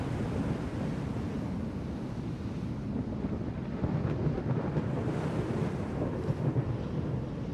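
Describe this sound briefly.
A deep, steady rushing noise like wind and surf.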